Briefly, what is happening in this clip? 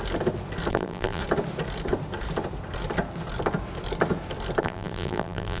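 Small hand ratchet with a 17 mm socket clicking in quick, repeated strokes as it backs out the loosened rear brake caliper bracket bolts.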